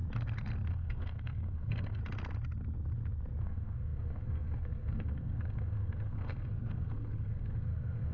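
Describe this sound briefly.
A 4x4 driving with a steady low rumble of engine and tyres.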